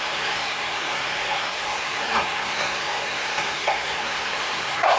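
Chicken stir fry sizzling steadily in a frying pan over a gas burner, with a few light clicks of a fork against the pan and a louder clack near the end.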